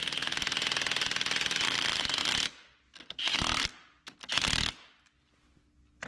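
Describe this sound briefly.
Power ratchet spinning a bolt down.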